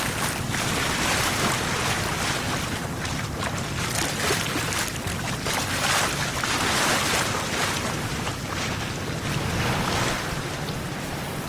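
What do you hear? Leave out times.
Sailing boat under way: water rushing and sloshing past the hull, with wind buffeting the microphone in uneven gusts over a low steady rumble.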